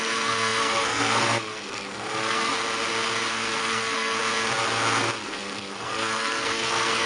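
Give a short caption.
Bench-mounted chainsaw chain grinder's electric motor running while grinding the depth gauges (rakers).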